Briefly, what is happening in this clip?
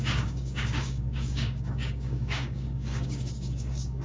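Small brush scrubbing charcoal powder into drawing paper.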